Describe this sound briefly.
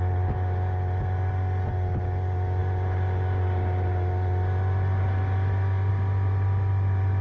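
Tohatsu 25 outboard motor running under way.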